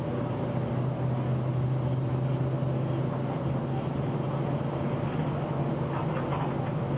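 King Long XMQ6112GF city bus heard from inside while under way: a steady low engine hum over road and cabin noise, holding an even pitch and level.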